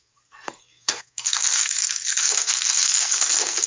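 Cellophane wrapping on a box crinkling as it is handled and pulled off, starting after about a second and a half of near silence.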